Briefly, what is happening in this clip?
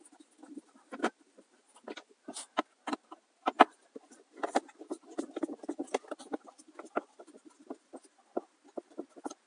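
Screwdriver backing small T20 Torx screws out of a plastic glove box latch, with irregular clicks and scrapes from the bit in the screw heads and the plastic being handled.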